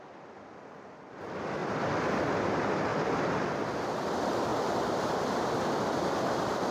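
Rushing white water of a river cascading over rocks: a loud, steady roar of water that comes in suddenly about one and a half seconds in, after a faint quiet start.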